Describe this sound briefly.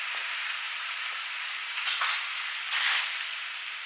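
City street ambience: a steady hiss of traffic that slowly fades.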